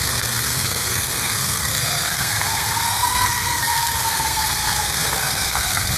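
Splash pad fountain jets spraying, a steady hiss of water falling onto wet concrete. A faint tone rises and then slowly falls from about two seconds in.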